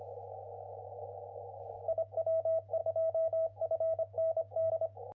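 Morse code heard on a radio: narrow, filtered hiss and a low hum, then, about one and a half seconds in, a single mid-pitched tone keyed on and off in dots and dashes. It cuts off suddenly near the end.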